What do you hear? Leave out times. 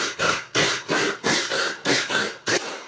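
Electric hand blender's chopper attachment run in many short pulses, grinding dates with coconut oil.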